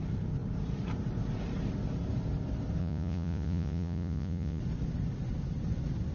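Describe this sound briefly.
Ford F-150's 5.0-litre Coyote V8 heard from inside the cab under hard acceleration.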